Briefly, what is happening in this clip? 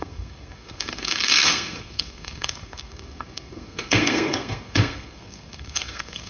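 Plastic zip-lock bag crinkling and rustling, first in scattered short bursts.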